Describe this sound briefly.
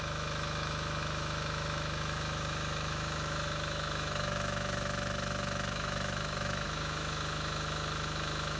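Yanmar YDG5500E diesel generator, with a single-cylinder Yanmar L100 engine, running steadily with a knocking diesel beat while it powers an inverter arc welder on a load test. The engine note shifts slightly a few times as the welding load changes.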